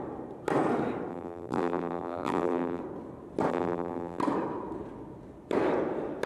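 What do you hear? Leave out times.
Tennis balls struck by rackets and bouncing on the court, echoing in a large indoor tennis hall.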